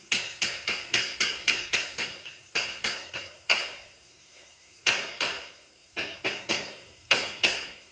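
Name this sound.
hammer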